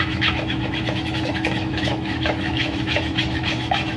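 Raw eggs being beaten by hand in a bowl, the utensil scraping and clicking against the bowl at about three strokes a second.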